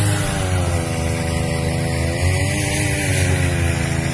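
A steady motor hum whose pitch slowly rises and falls, over a low steady hum and hiss.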